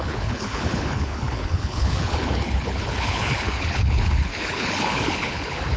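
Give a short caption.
Small waves lapping on a sandy beach, a soft steady wash, with wind gusting on the microphone as a low rumble.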